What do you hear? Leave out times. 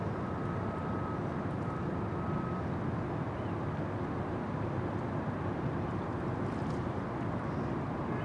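Steady low rumble of the cruise ship Oriana's machinery as she manoeuvres, carried across the harbour water.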